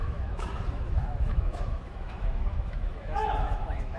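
Pickleball rally: about four sharp pops of paddles striking the plastic ball, spaced roughly half a second to a second apart, in the first half. Voices come in near the end.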